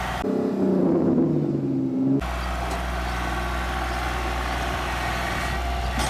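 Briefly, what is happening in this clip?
Kubota L3901 tractor's three-cylinder diesel engine running while working a front-end loader in snow.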